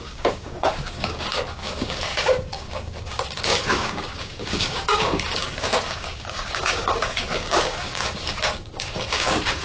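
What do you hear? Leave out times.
Latex twisting balloons being handled and twisted, giving irregular rubbery squeaks, rubs and clicks.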